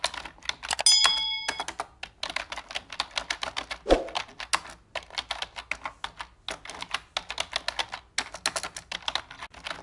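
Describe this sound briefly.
Fast computer keyboard typing, a dense run of key clicks without a break.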